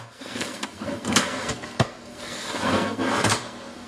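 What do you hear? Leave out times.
Wooden drawers being fitted into a wooden pantry cabinet.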